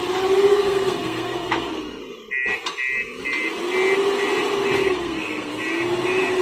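JCB backhoe loader's diesel engine running, its pitch rising and falling as the revs change. After a short drop in sound about a third of the way in, its reversing alarm starts beeping steadily, a little over two beeps a second.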